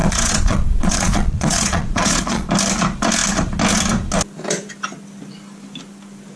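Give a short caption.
Hand ratchet working a bolt out of an engine-bay bracket: scattered clicks.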